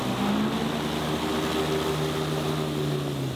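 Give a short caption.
Airboat engine and propeller running, the pitch rising and falling several times as it revs up and eases off.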